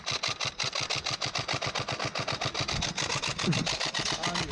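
Airsoft rifle firing a long string of shots, starting abruptly and keeping up a fast, even rhythm of sharp cracks, several a second.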